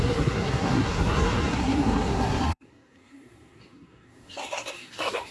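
Farm tractor running steadily while towing a passenger wagon, heard as a loud, even rumble and noise that cuts off suddenly about halfway through. Near the end a child's short laughs and squeals.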